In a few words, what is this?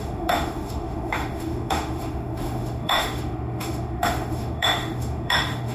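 potato masher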